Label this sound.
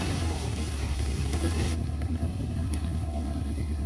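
motorcycle engine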